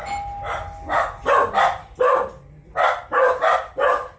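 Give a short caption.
A dog barking over and over, about sixteen short barks at uneven spacing.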